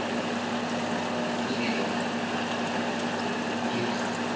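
Flour-coated chicken wings deep-frying in peanut oil, a steady bubbling sizzle over a low hum, with a few faint taps as wooden chopsticks turn the wings in the pot.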